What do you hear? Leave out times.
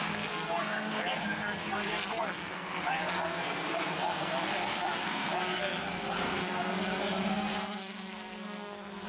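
Four-cylinder stock cars running laps around a short oval track. Their engine notes rise and fall in pitch and loudness as the pack comes past and moves away, over a steady continuous drone.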